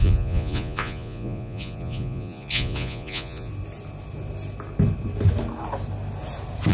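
Small knife picking and scraping the dry papery skin off a garlic clove: scattered light clicks and crackles of the peel tearing away, with a sharper snap a little under three seconds in. Near the end, a louder rustle and knock as the placemat with the peels is lifted.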